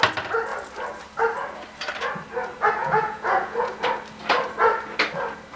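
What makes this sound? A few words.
dog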